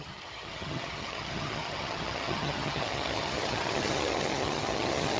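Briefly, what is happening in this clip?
Sea surf washing ashore.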